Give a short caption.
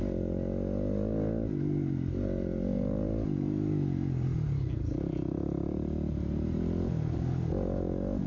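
Dirt bike engine revving hard around a motocross track. Its pitch climbs and drops again and again as the throttle opens and shuts, with stepped changes through the gears.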